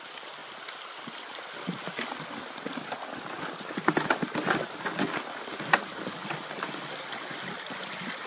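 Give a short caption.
Shallow stream running steadily under a wooden footbridge.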